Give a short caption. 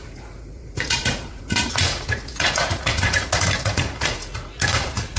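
Popcorn kernels popping in hot oil in a lidded pan. A few scattered pops come first.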